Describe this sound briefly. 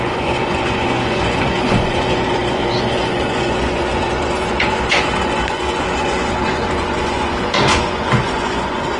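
Reef aquarium pumps running with a steady hum.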